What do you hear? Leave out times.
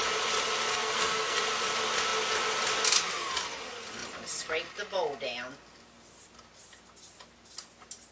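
Electric stand mixer running steadily at speed with a constant whine, beating flour into cake batter.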